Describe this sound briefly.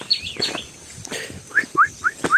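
Birds calling.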